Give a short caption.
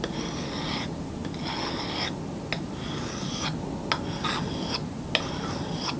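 A forged spring-steel knife blade being sharpened on a flat sharpening stone.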